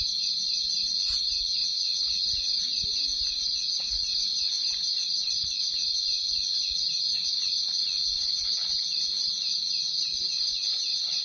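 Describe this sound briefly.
Night-time insect chorus.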